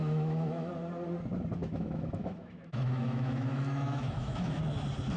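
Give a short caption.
Skoda Fabia R5 rally cars' turbocharged four-cylinder engines driven at full throttle. The first car's engine note steps through gear changes and fades away.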